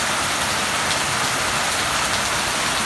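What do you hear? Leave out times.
Steady rain falling on leaves and potted plants, an even, unbroken patter.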